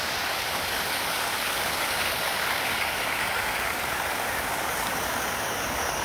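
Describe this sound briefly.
Fountain jets splashing steadily into the water of its basin.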